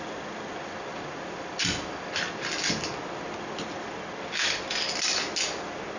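A kitten batting a small toy on a tiled floor against the foot of a door: a few short clicks and knocks, spread over several seconds, the first with a dull thud.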